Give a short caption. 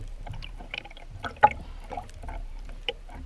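Underwater sound of a spearfisher hauling in the shooting line and a speared dentex: water sloshing and rushing against the speargun-mounted camera, with many sharp clicks and knocks from the gear.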